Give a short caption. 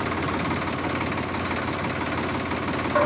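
Steady motor running sound with a constant mid-pitched whine.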